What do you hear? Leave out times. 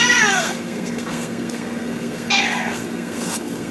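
Cat meowing.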